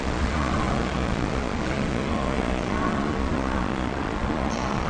Zuoying Station - Station hall
Station hall, Traffic Noise, Rode NT4+Zoom H4n